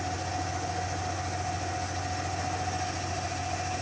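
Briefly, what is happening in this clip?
Hardinge HLV-H toolroom lathe running with its electric power cross feed driving the cross slide: a steady motor hum with a constant whine above it.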